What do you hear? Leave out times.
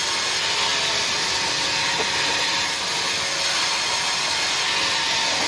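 Sawmill band saw running steadily and cutting timber as a long slab is fed through the blade: a continuous, even sawing noise.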